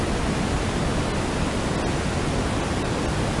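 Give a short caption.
Steady, even rushing hiss of a car's road and tyre noise inside the cabin, picked up by the VIOFO A129 Duo dashcam's built-in microphone, with no change in level.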